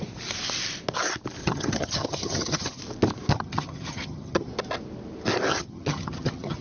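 Plastic shrink-wrap on a sealed trading-card box being cut with scissors and torn open: hissy scraping and crinkling rasps, with scattered clicks and knocks as the box is handled.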